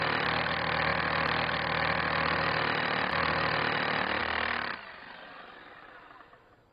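Power drill running steadily as it drives a helical wall tie into masonry, then fading out from about five seconds in.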